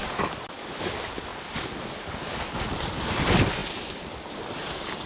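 Tall grass rustling and brushing against clothing and the camera as a person pushes through it on foot, loudest about three and a half seconds in.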